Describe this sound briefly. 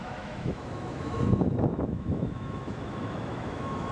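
Outdoor street ambience: a steady rush of wind and traffic noise.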